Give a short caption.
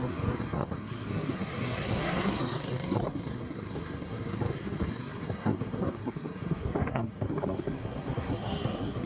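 A motor vehicle travelling along a road, its engine running under steady road and wind noise, with a few knocks.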